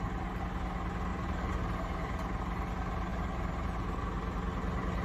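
Scania truck's diesel engine idling steadily.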